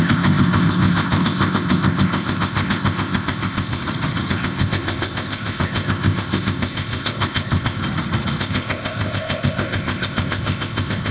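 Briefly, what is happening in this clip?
Miniature Case steam engine running hard with a fast, steady exhaust beat, its exhaust blasting up the stack and throwing a column of sparks.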